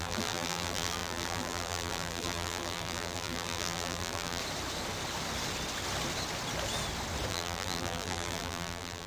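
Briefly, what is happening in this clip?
Steady rushing of wind and water past a sailing catamaran.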